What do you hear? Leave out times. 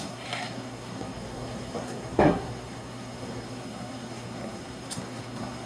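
Small metal clinks and knocks of hand tools and parts being handled on a motorcycle.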